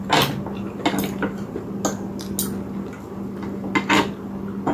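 Close-up eating sounds: a person chewing, with a string of sharp wet mouth clicks and smacks and light spoon clinks, the loudest about half a second in.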